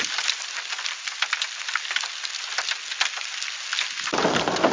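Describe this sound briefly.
Small hail and rain pelting wet asphalt pavement: a dense hiss of rain peppered with many sharp ticks of hailstones striking the ground.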